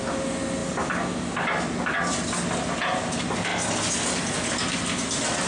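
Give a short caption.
Hydraulic excavator's diesel engine running steadily while its bucket crashes through metal sheeting and demolition rubble, with repeated metallic clanks and clattering crashes throughout.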